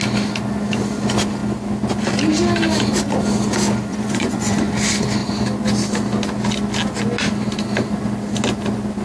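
Hands handling the small metal and plastic parts of a model airplane's throttle linkage close to the microphone: scattered light clicks and taps, with one sharp click a little past the middle, over a steady low hum.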